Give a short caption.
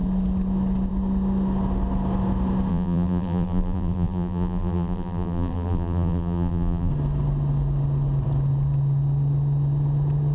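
In-car sound of a VW Golf 3 VR6's V6 engine pulling on a race track, over tyre and wind noise.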